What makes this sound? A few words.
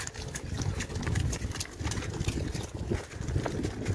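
cow hooves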